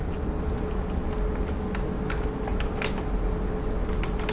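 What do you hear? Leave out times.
Typing on a computer keyboard: faint key clicks in irregular runs and pauses, over a low steady hum.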